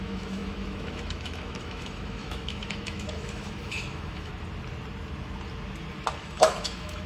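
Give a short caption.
Dogs eating dry kibble from stainless steel bowls: scattered small clicks and crunches of chewing and kibble against metal.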